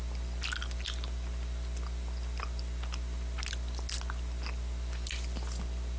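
Mouth noises from chewing a soft chapssal-tteok (glutinous rice cake with pine nuts), heard as a few faint, scattered wet clicks close to the microphone. Under them runs a steady electrical hum.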